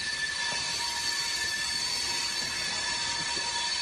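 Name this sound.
train wheels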